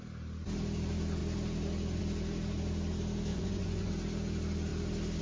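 Tractor-driven threshing machine running steadily under load: a constant engine drone under a dense rush of threshing noise. It comes in suddenly and loud just under a second in.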